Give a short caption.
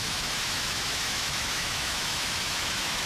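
Heavy wind noise rushing over the microphone of a camera mounted on a 1999 Yamaha YZF-R6 sportbike riding at road speed, drowning out the engine.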